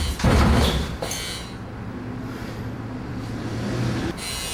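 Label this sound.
door, doorbell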